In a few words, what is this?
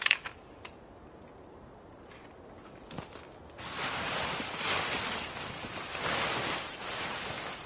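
tent fabric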